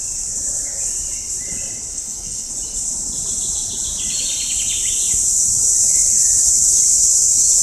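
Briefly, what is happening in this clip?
Chorus of cicadas singing.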